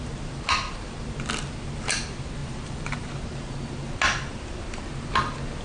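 Steel filling knife clicking and scraping against a cast iron gutter while spreading body filler: a handful of sharp, irregularly spaced clicks, each with a brief metallic ring, over a faint low hum.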